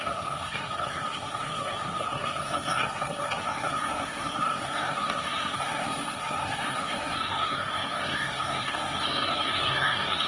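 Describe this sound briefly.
Tractor engine running steadily under load as it pulls a nine-tine seed drill through tilled soil, with a steady high whine over the engine.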